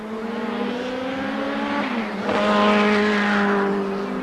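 Racing sedans' engines at full throttle, their pitch climbing as they accelerate; about two seconds in one drops in pitch as it goes by and a louder one passes close, its note rising again near the end.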